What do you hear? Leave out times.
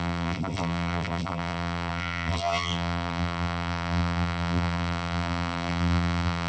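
Scattered sharp metallic clinks and knocks of hand tools on trailer wheel hardware.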